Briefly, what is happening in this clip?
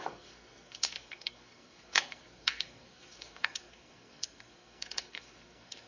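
Light metal clicks as a socket is fitted onto the throttle cable bracket's bolts.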